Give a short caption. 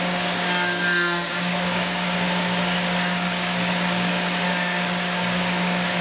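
Tormach PCNC 770 CNC milling machine's spindle at about 10,000 RPM, an end mill roughing a pocket in an aluminium block. It makes a steady, loud cutting sound, a constant hum with a hissing, whining layer over it, unchanging throughout.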